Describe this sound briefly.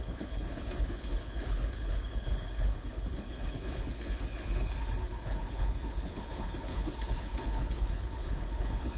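Railroad cars rolling past with a heavy rumble and a steady clickety-clack of wheels over rail joints.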